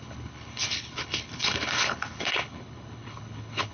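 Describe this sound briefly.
Paper pages of a handmade junk journal being turned by hand: faint, short rustles and flutters of thick paper, several times over.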